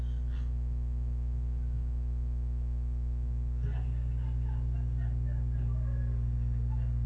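Steady electrical mains hum, a low buzz with its overtones, running unbroken under the recording. From about four seconds in, faint scattered short sounds sit over it.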